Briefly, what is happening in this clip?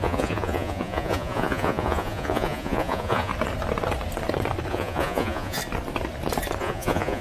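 Whole spices (cumin seeds, cardamom pods, cinnamon sticks) sizzling and crackling in hot oil in a small cast-iron pot.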